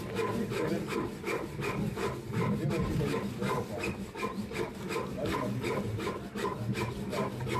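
Steady rhythmic rasping of a hand tool, about four strokes a second.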